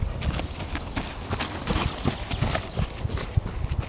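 Quick footfalls of a person running and a schnauzer trotting beside her on lead over dry, gravelly grass, a rapid patter of steps. The steps are loudest in the middle, as the pair pass close by.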